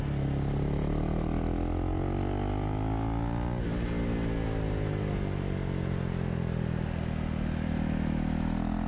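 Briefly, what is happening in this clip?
Husqvarna Vitpilen 401's single-cylinder engine under way, heard from the rider's seat. The revs fall off and climb again several times as the throttle is closed and reopened through a string of bends.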